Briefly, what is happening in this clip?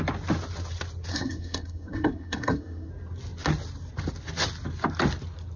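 Wooden pallet collars with metal corner hinges knocking and clunking as they are pushed down and shifted underfoot.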